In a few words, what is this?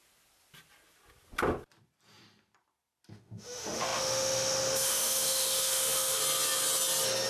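power saw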